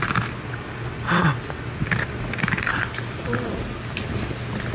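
A poodle biting and chewing a raw cucumber: scattered short crunchy, wet bites, the loudest about one and a half seconds in.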